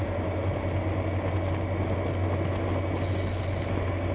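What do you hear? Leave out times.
Motorcycle running at cruising speed on the road, a steady low engine drone mixed with wind rushing over the microphone, with short bursts of hiss coming and going.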